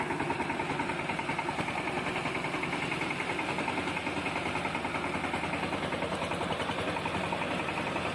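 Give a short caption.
Single-cylinder diesel engine of an 18 hp FORTE mini-tractor running steadily, heard close up as the tractor drives along.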